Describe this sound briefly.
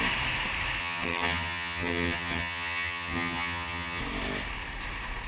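Dirt bike engine revving up and down on a rough woodland trail, with wind rushing over the helmet camera and a few sharp knocks from the bumps.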